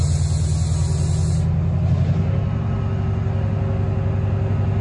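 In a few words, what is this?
diesel locomotive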